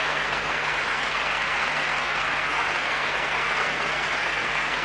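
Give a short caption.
Audience applauding steadily as dancers take their bows, with a steady low hum underneath.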